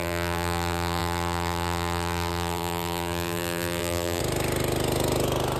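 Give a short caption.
An engine running steadily at an even speed, close by.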